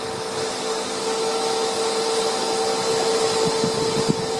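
Cooling fan of a Tesla Chargers Solar Tracker 5 EX solar charge controller running steadily, a whirring hum with a steady whine, described as very loud. A few low bumps and a sharp click come near the end.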